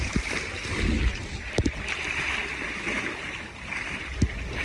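Water washing against a small sailing dinghy's hull as it moves through choppy sea, with wind buffeting the microphone. Two sharp knocks come about two seconds and four and a half seconds in.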